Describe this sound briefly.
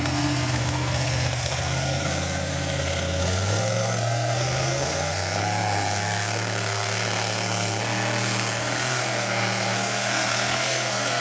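Lifted mud truck's engine running steadily.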